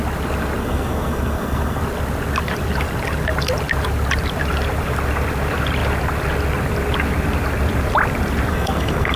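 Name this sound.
river water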